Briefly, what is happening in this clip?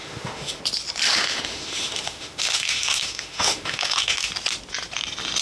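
Small food sachets and packets crinkling as they are picked through and sorted by hand on a table, in irregular crackles.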